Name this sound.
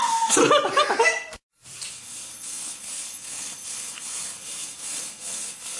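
laughter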